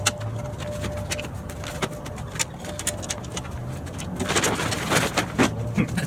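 Scattered light clicks and knocks of gear being handled on a trailer, then a plastic tarp rustling as it is pulled off, about two thirds of the way in.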